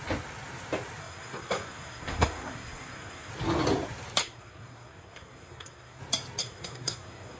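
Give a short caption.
Cooking utensils clicking and tapping at irregular intervals as chopsticks scrape beaten egg out of a plastic bowl into a frying pan.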